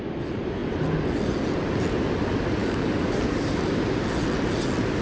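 Steady rush of water pouring over a low dam spillway, an even, unbroken roar.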